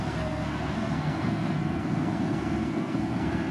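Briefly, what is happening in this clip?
Motor grader's diesel engine running steadily under working load.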